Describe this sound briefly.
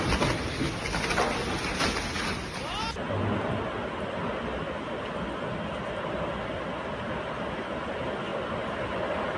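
Tornado-force wind and heavy rain battering a phone microphone: a loud, rough rush of noise with scattered knocks of flying debris.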